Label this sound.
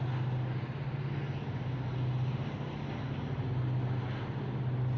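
freight train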